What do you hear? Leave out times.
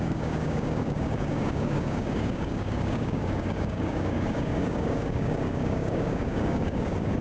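Motorcycle engine running at road speed under a steady rush of wind and road noise.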